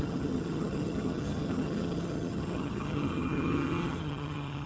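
Motorcycle engine running as the bike rides along. Its pitch rises briefly about three seconds in, then the sound drops and fades out near the end.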